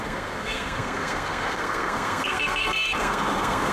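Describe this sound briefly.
Street traffic noise with a vehicle horn.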